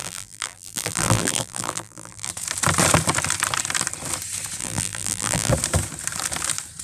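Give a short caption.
Hands crushing and crumbling a water-dipped block of pure cement: irregular crunches and sharp cracks, with crumbs and powder pattering down into a plastic tub.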